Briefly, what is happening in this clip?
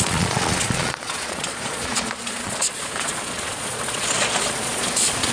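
Diesel freight locomotives running slowly past: a low engine rumble under a crackling noise, with scattered sharp clicks.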